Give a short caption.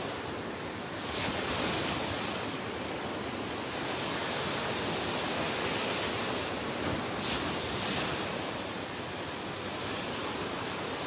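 Rough surf breaking on a sandy beach.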